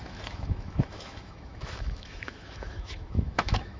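Wind noise on the microphone of a handheld camera, with a handful of short knocks and thumps, the loudest a quick cluster of three near the end.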